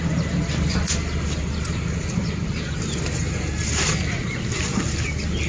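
Rustling of wet grass and weeds being pulled and handled by hand, with one sharp click about half a second in and a smaller one near the end.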